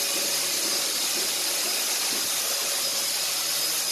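Electric motors of floor-sanding equipment running steadily, a high whine over an even hiss.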